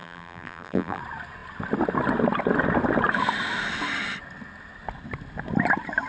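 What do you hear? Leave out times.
A scuba diver breathing through a regulator underwater.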